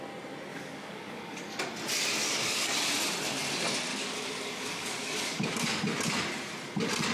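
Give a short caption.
Amada punch press at work on sheet steel.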